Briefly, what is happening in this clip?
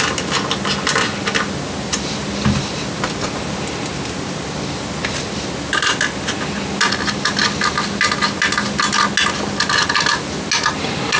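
Small Phillips screwdriver turning screws into a 2.5-inch SSD's mounting bracket, with light clicks and taps of small metal parts being handled. The clicking comes in two spells.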